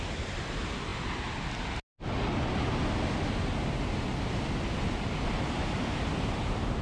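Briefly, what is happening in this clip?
Waterfall and white-water mountain torrent rushing steadily and loudly.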